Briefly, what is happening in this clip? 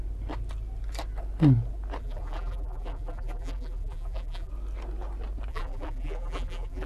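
Close-miked eating: chewing and crunching crispy fried tempeh and vegetable fritters and raw bird's eye chilies, with many small crunches.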